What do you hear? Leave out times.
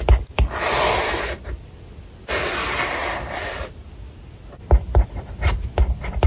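Hard stylus tip tapping and scratching on a tablet's glass screen while writing Chinese characters: a quick run of small clicks from the pen strokes.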